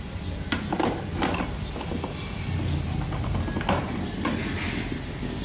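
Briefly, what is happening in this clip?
Sharp plastic clicks and clacks of a Lahome capsule coffee machine being loaded, as the capsule adapter is fitted and the top lid worked.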